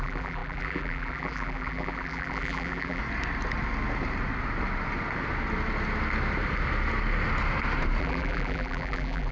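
Wind buffeting the camera microphone, a steady rushing noise with an uneven low rumble, over outdoor street noise, with a few faint ticks.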